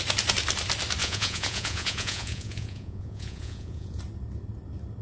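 Plastic instant-noodle seasoning packet being handled: a rapid crackling rattle, about ten crackles a second, for roughly three seconds, then a few faint clicks.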